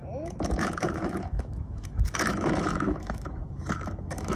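Hard plastic wheels of a toddler's push-along ride-on toy car rolling and scraping over concrete, in uneven spells of rattle with small sharp clicks.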